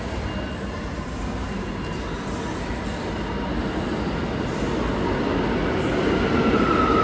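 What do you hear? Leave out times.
New York City subway train rolling into the station with a rumble that builds.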